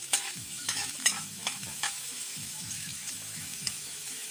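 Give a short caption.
Chopped food frying in oil in a wok with a steady sizzle, while a flat metal spatula scrapes and clicks against the pan as it is stirred.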